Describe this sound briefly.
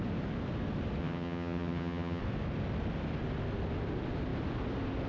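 Aprilia RS660's parallel-twin engine at speed on a race track, mixed with heavy wind rush over the microphone. The engine note rises several times as the bike accelerates out of corners, with short drops in between when the rider brakes and shifts.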